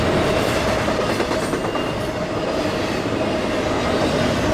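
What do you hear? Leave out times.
Norfolk Southern freight cars rolling past close by: wheels clacking over rail joints, with a steady squeal from the wheels.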